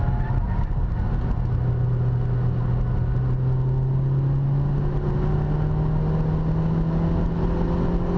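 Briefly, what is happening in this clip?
Inside the cabin, the stock Suzuki Swift Sport's 1.6-litre four-cylinder engine is driven hard around a circuit, with steady road and wind noise.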